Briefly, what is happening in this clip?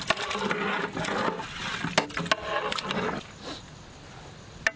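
Raw stingray chunks tipped and pushed by hand off an aluminium plate into a pot of masala gravy: repeated wet plops and splashes, with sharp knocks of the plate against the pot.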